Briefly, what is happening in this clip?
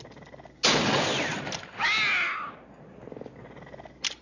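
Big cat growling in short low rumbles.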